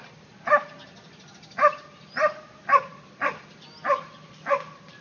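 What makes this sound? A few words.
dog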